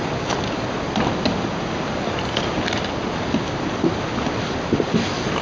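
Footsteps and trekking-pole tips knocking on the planks of a wooden footbridge: irregular light clicks and dull thuds over a steady hiss, with a short rustle near the end.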